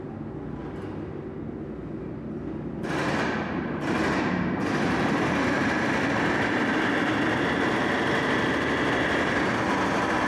Antoniusschacht, Zürich, Schweiz - Tunnelbau S-Bahn
Menzi Muck, Totale
1987
9 May, 16:36